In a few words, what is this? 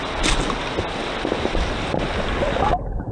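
water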